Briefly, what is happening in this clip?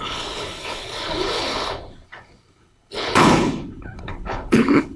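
Breath blown into a balloon to inflate it.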